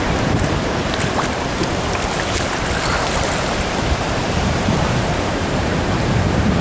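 Steady wind noise on the microphone over choppy sea water, with a few faint clicks.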